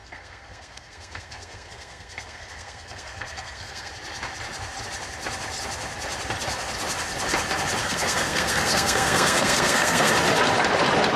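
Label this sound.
steam train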